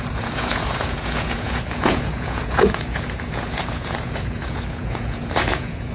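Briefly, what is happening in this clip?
Plastic wrapping crinkling as rockwool grow cubes are handled and pulled apart by hand, with a few light taps.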